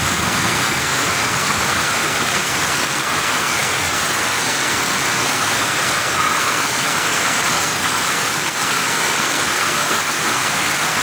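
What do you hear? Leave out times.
Steady rain falling in a thunderstorm: an even, unbroken hiss.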